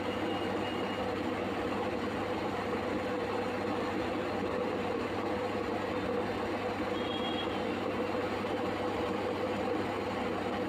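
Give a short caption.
Water in a steel pot heating up to the boil on a stove: a steady rumbling hiss as bubbles form and collapse.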